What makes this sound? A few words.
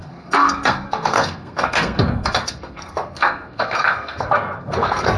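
trailer gate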